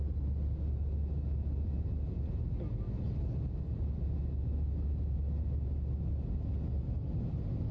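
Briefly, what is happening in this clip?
Steady low rumble of airliner cabin noise inside an Airbus jet in flight: engine and airflow drone at a constant level.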